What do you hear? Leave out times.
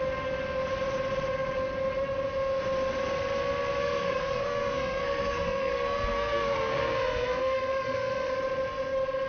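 Motors and propellers of a 250-size racing quadcopter, heard from on board: a loud, steady high whine whose pitch dips and comes back several times as the throttle changes.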